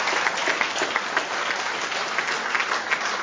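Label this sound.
applause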